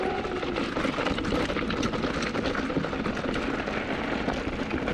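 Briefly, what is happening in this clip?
Santa Cruz mountain bike clattering down a rough rock descent: tyres pounding over rock and the bike rattling with many quick knocks over a steady rushing rumble.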